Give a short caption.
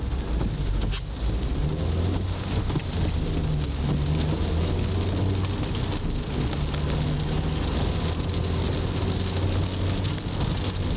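Heavy rain pattering on a car's windshield and roof, heard inside the cabin, over the hiss of tyres on the wet road.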